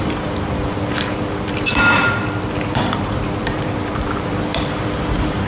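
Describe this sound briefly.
Metal spoon stirring peanuts through a thick coconut-milk and yogurt mixture in a ceramic bowl: wet sloshing with scattered clinks of spoon on bowl.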